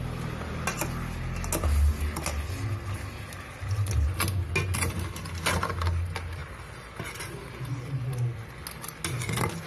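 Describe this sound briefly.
Irregular clinks and knocks of an aluminium cooking pot being handled and shifted on a gas stove grate while jackfruit pieces are mixed in it by hand, over a low hum.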